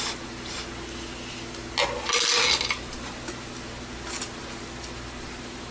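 A man eating noodles at a table: a click, then a short noisy slurping-and-handling burst about two seconds in. A steady low hum runs underneath.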